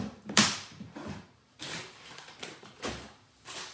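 Things being handled close to the microphone: a string of short rustles and knocks, roughly one every half second to second, the loudest a sharp swish about half a second in.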